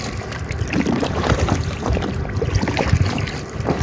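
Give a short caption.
Water lapping and splashing against an inflatable kayak's hull as it moves across choppy open water, with irregular louder splashes.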